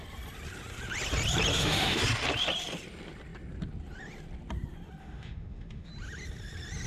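Brushless electric motor of a Redcat Volcano EPX Pro 4x4 RC monster truck whining as it drives on dirt, the pitch rising and falling with the throttle. It is loudest about one and a half seconds in, then comes back as fainter, shorter whines.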